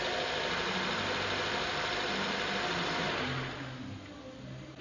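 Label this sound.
car engine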